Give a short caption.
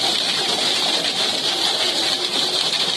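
Hail pelting a truck cab, a dense, steady rattle heard from inside the cab.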